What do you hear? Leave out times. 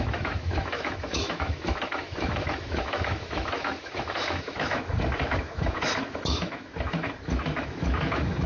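Century-old Lister 3 hp side-valve petrol stationary engine running steadily, its valve gear and tappets clattering rapidly, with sharper bangs at uneven intervals.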